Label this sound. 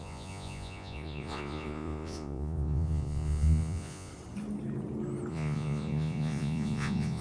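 wind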